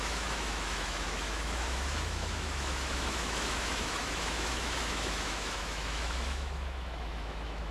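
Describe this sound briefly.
Water splashing and rushing around a pickup truck's front tyre as it fords a river.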